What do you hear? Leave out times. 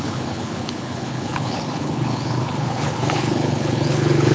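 A motor engine drones steadily in the background.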